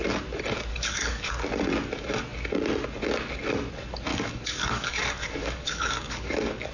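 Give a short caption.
Crushed ice being crunched between the teeth in quick, loud bites, with a metal spoon scraping and clinking through crushed ice in a plastic cup.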